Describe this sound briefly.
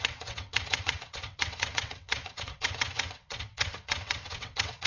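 Olympia Splendid 33 portable manual typewriter being typed on steadily: rapid, crisp key and typebar strikes in runs with brief pauses.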